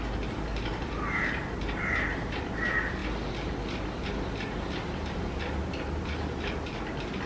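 A crow caws three times in quick succession, about one and a half to three seconds in, over a faint steady high-pitched hum.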